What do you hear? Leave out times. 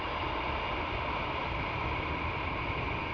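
Boeing 737-800's twin CFM56-7B turbofans at taxi power as the jet rolls past: a steady jet whine over a low rumble.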